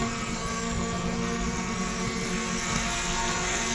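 Multirotor drone's propellers and motors buzzing steadily in flight, heard close up from its own onboard microphone: a constant whine of several tones at a steady pitch over a rough, fluttering low rumble.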